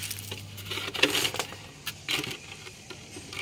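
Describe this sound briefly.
Hands scraping up dry soil and small stones and dropping them into a cut-open plastic can, with irregular pattering and scraping strokes.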